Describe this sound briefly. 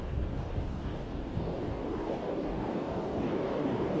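Surf breaking and washing up the beach, with wind buffeting the microphone; a steady, even rush throughout.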